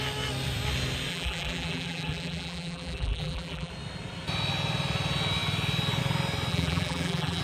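Small RC helicopter in flight, its coreless electric motors and rotor blades making a steady buzz. The buzz gets suddenly louder just past halfway.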